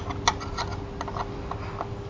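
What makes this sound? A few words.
wrench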